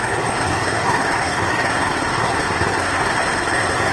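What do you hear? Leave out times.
Vertical milling machine with an end mill cutting along the side of a metal workpiece clamped in a vise, a steady machining noise.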